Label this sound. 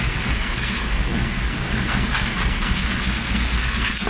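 pen nib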